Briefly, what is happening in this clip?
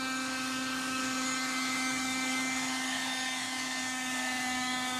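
Hirobo Jetranger radio-controlled model helicopter running, its small engine and rotor giving a steady, high-pitched whine that holds an even pitch.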